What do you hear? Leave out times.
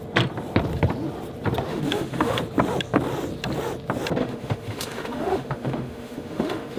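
1972 Pearson 36 sailboat underway under spinnaker in light wind: water rushing along the hull, with the spinnaker cloth flapping and rigging clattering in many sharp knocks.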